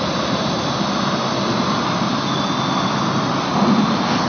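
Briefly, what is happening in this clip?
AR.Drone 2.0 quadcopter's motors and propellers whirring in flight with a steady high whine.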